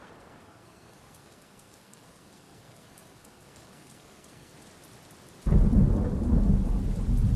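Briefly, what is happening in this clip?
Thunder over steady rain.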